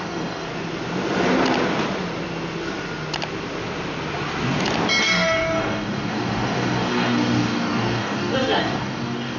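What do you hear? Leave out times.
High-pressure washer jet spraying water onto a foam-covered car body, a steady loud hiss with the spray spattering off the panels.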